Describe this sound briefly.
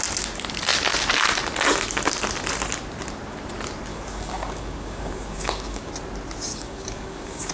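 A trading-card booster box and booster pack being opened by hand: short rustles and crackles of cardboard and the pack's wrapper.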